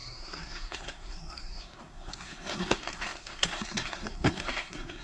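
A bird gives a short arched whistle twice in the first two seconds. Then comes a run of scuffs and taps from a boulderer's shoes and hands on the rock, with one sharp click about three and a half seconds in.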